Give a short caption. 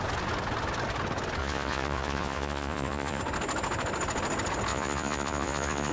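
English Electric 8SVT diesel engines of a pair of Class 20 locomotives working hard, with a high turbocharger whistle over the engine noise.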